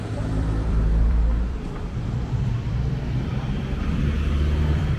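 A car engine running close by, a low hum that is loudest about a second in and then carries on steadily.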